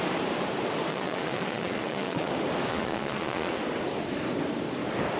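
Ocean surf washing up onto a sandy beach: a steady rush of breaking waves that swells and eases gently.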